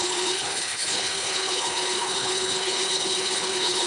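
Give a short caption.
Makita XPH07 cordless drill spinning a bi-metal hole saw through hardwood: a steady motor whine under load that shifts pitch slightly a couple of times.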